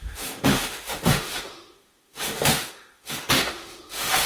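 Packed OEX folding camp cot being handled in its fabric carry bag: a string of irregular rustles and knocks as the bag is lifted and held up, with a longer rustle near the end.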